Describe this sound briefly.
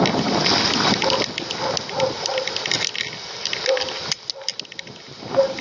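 Bicycle rattling and clicking over a rough, broken concrete and dirt lane, with rumbling wind and tyre noise.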